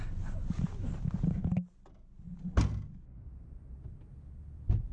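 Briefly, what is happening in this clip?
Car doors shutting.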